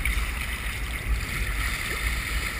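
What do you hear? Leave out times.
Water splashing and hissing steadily along the hull of an Eddyline Raven sea kayak as it is paddled through choppy, wind-driven waves, with a few sharper splashes. Strong wind is buffeting the microphone as a steady low rumble.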